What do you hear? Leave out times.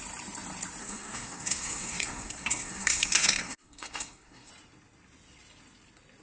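Roasted peanuts rubbed by hand on a steel plate to shed their skins.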